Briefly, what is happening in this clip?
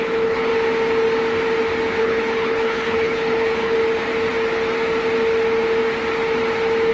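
Loud, steady machine hum with one strong steady tone and a few fainter ones over it, unchanging throughout: equipment running in the electrical room around the breaker panel.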